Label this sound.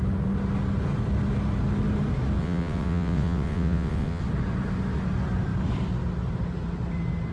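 car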